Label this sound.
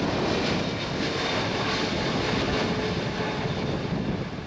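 jet airliner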